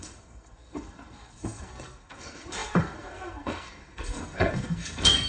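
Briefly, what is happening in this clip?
Scattered knocks and clatter from moving about an old school bus.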